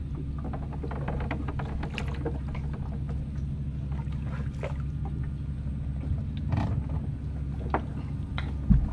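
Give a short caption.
A small boat being paddled: paddle strokes in the water with scattered knocks and clunks against the hull, over a steady low hum.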